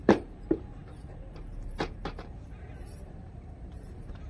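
Four sharp knocks or clacks in two pairs: a loud one and a smaller one near the start, then two more about two seconds in.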